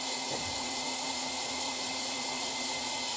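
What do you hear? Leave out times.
Electric drill running steadily with a 13 mm twist bit boring into a steel boiler flue pipe under heavy hand pressure.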